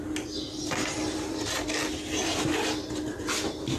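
Cocoa powder being sifted by hand through a plastic sieve over a bowl of flour: faint shaking with a few soft taps, then quick regular tapping on the sieve starts just before the end.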